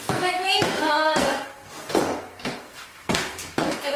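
A voice singing a short drawn-out phrase, followed by about five sharp smacks of a hand over the next two and a half seconds.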